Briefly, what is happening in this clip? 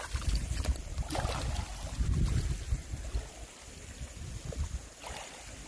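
Wind buffeting the microphone in gusts, a low rumble that rises and falls, over water lapping in the shallows.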